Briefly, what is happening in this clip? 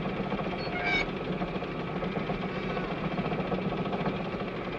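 Mechanical Santa Claus window-display figure running with a steady hum.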